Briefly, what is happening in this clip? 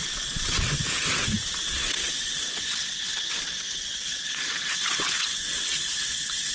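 A steady insect chorus, several high tones held without a break, with scattered crunches and rustles of movement on the forest floor.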